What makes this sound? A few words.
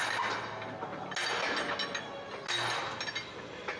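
drop hammer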